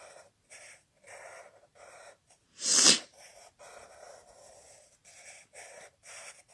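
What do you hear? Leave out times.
Pencil drawing straight lines on paper: a long run of short scratching strokes.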